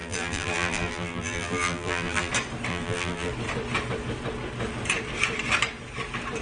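Slotted metal spatula scraping and clicking against a frying pan in irregular strokes, working loose a pancake that is sticking and breaking up, over a steady low hum.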